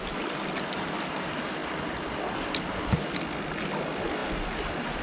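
Sea water washing and lapping among concrete tetrapods, a steady gentle wash, with three small clicks a little past the middle.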